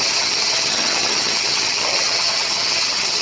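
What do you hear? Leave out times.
CKPE-1200 air bubble film making machine running.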